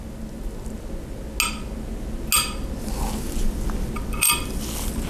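Three small, sharp clinks, the first about one and a half seconds in: an Antlia narrowband filter in its metal cell being dropped into and settled in its slot in a ZWO seven-position filter wheel.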